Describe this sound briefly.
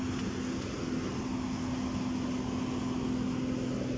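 Combine harvester running while it cuts standing corn.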